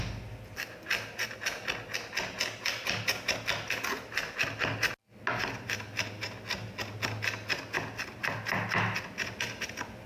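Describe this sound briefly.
Santoku knife crushing garlic cloves on a wooden chopping board with five heavy blows of the flat blade.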